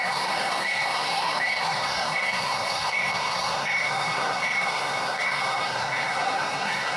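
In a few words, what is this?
model train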